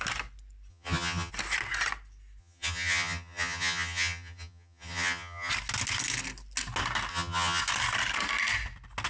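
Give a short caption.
Hard plastic toy parts of a toy police jeep and its trailer being handled, giving irregular bursts of clicking and rattling with short pauses.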